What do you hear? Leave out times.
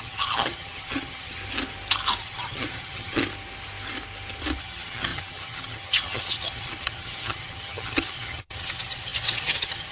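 Freezer frost being bitten and chewed close to the microphone.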